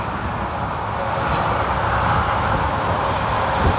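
Steady outdoor background noise of road traffic: a low rumble with a hiss that swells a little in the middle, and a soft low bump near the end.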